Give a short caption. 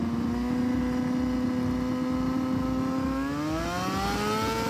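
BMW S1000RR HP4's inline-four engine revved hard on a stationary bike.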